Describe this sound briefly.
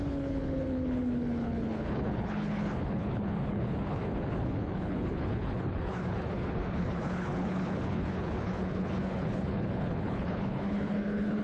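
2021 Polaris Indy XC 850 snowmobile's 850 two-stroke twin engine running at trail speed.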